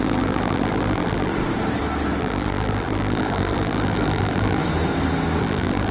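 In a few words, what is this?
diesel train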